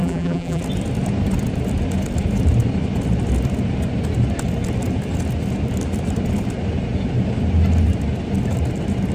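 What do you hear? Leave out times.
Steady low rumble of distant city traffic, with faint clicking of laptop keys being typed on.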